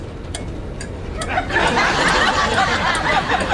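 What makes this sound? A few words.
turn signal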